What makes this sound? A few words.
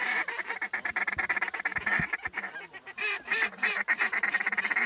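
goose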